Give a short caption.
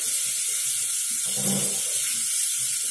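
Tap water running steadily into a sink, with brinjal slices sizzling in oil under a lid on the stove, and a few soft knocks.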